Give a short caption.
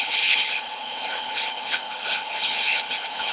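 Wood lathe spinning a cherry-wood goblet blank while a hand-held turning tool cuts the stem.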